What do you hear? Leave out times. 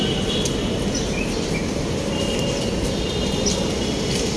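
Outdoor ambience: a steady low background rumble with faint, scattered bird chirps.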